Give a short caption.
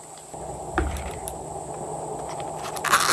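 Small plastic slime containers handled over a glass tray. There are a few light knocks and clicks.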